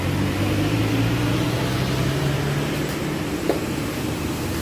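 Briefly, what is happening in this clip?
Road traffic: vehicle engines running and passing on the street, a steady low rumble with slowly shifting pitch.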